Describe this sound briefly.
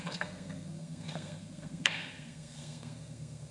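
Claw hammer prying a loose, glued wooden batten off a bed rail.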